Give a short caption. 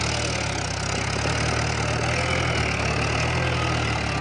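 Mahindra 475 DI tractor's four-cylinder diesel engine running steadily under load as it pulls a cultivator through dry soil.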